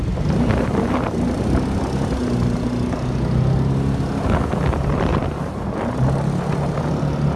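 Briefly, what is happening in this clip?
A 1972 Nordic jet boat's V8 engine running under way.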